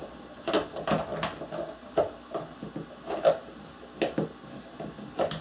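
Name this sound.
toy car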